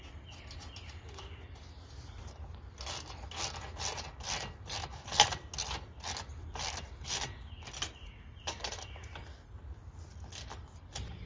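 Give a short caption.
Hand wrenches and steel nuts and bolts clicking and clinking in irregular runs as bolts are tightened on the steel clamp bars that fix a buffer stop to the rails, over a steady low rumble.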